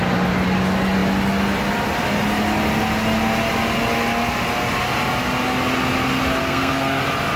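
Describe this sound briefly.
BMW E34 525i's M50B25 2.5-litre straight-six running under load on a roller dyno.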